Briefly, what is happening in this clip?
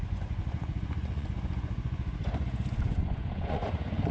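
Utility vehicle's engine running steadily with a low rumble while it carries a heavy load that leaves its front tires barely touching the ground, with a few brief rattles.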